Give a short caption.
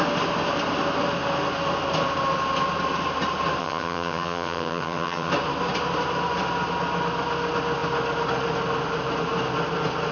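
Railroad motorcar (speeder) engine running steadily as the car travels along the track.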